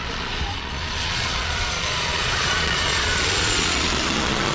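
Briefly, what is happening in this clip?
A narrow-body jet airliner on its landing approach passing low overhead.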